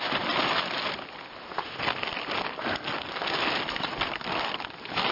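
Plastic tarp crinkling and rustling as a rolled-up shelter flap is grabbed and undone, the crackle swelling and fading several times as it is worked.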